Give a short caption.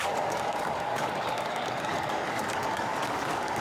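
O gauge model freight train running on three-rail track.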